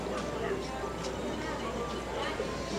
Santiago de Cuba, street at night
10 December, 22:00